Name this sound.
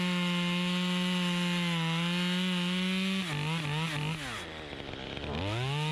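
chainsaw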